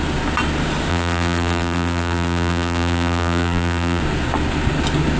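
A steady low mechanical hum with a few light clicks and taps over it, the sharpest a little under half a second in and several smaller ones near the end.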